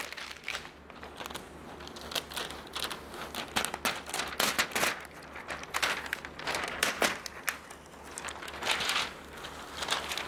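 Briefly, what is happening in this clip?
Red adhesive masking film being peeled off a dyed wood board: an irregular crackling, crinkling rip as the tape lifts from the surface.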